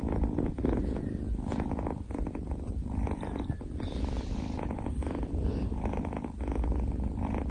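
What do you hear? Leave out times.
Kitten purring close to the microphone.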